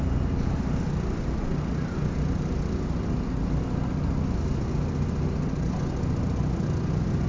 one minute for this corner: Titova cesta